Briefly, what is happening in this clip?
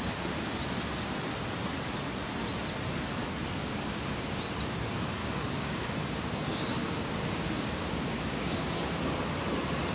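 Steady outdoor night ambience.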